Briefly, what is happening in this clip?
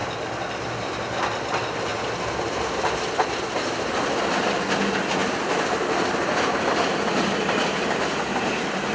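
Subway train running on the tracks.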